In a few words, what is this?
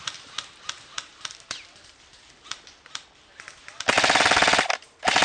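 airsoft gun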